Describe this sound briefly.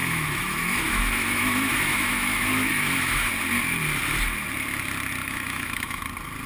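Sport quad (ATV) engine revving up and down with the throttle as it is ridden around a dirt motocross track, heard from the rider's helmet.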